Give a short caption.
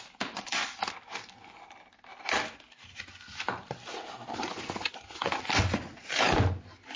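A cardboard shipping box being opened: a blade scraping and slicing along packing tape, tape and cardboard tearing, and flaps knocking in a run of irregular scrapes and clicks.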